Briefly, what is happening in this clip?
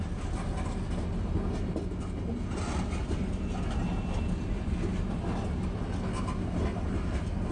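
Loaded covered hopper cars of a freight grain train rolling past: a steady rumble, with the wheels clicking and clattering over the rail joints.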